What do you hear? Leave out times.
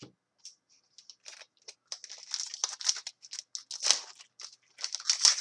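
Trading card packs and cards handled by hand.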